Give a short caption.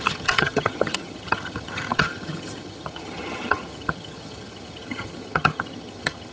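Handling noise.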